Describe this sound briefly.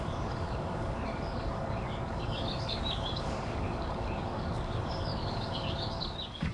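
Small birds chirping on and off over a steady outdoor background hiss.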